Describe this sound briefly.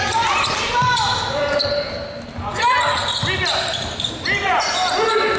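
Game sounds of a youth basketball game in a large gym: a basketball dribbling and bouncing on the hardwood court amid continuous indistinct voices and shouts from players and spectators.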